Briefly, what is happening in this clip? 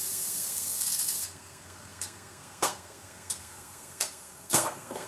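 Cab of a 1980 Fiat Ferroviaria Y1 diesel railcar under way.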